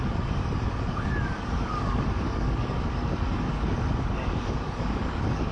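Tractor engine running steadily, heard from inside the closed cab, with the air conditioning now working.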